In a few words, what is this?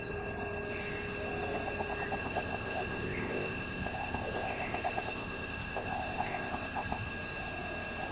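chicken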